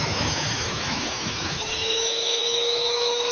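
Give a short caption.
Angle grinder with a cutting disc cutting through the rusted sheet steel of a vintage Vespa's lower body panel.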